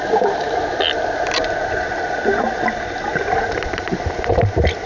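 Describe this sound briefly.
Muffled underwater sound picked up by a submerged camera.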